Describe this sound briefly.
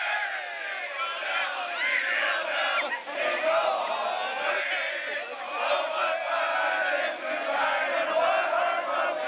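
A large crowd of men shouting, whooping and cheering all at once while being drenched by a fire truck's water spray.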